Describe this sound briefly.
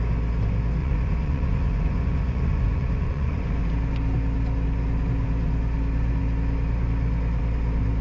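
Case IH Puma 155 tractor's six-cylinder diesel engine running at a steady speed, heard from inside the cab as the tractor drives slowly along.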